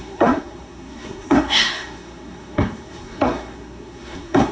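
Sneakers thumping on a bare plywood subfloor as the feet step in from a plank and back out, five sharp thumps at uneven intervals.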